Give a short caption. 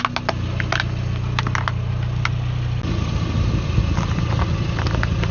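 Car tyre rolling over and crushing things.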